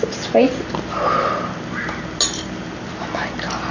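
Cooked noodles being pulled by hand from a bowl and dropped onto a plate: soft, low handling noise, with a single sharp clink of dish against dish about two and a half seconds in. A few brief murmured voice sounds come in between.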